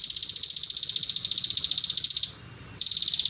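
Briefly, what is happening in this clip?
Belalang kecek katydid stridulating with a high, dry buzz.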